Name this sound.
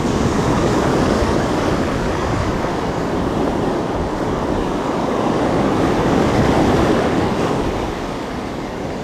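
ocean surf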